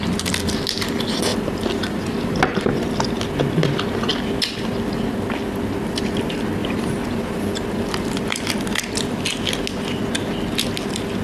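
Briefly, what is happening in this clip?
Close-up eating sounds of giant tiger prawns: biting and chewing, with irregular sharp crackling clicks as the shells are torn apart by hand. A steady hum runs underneath.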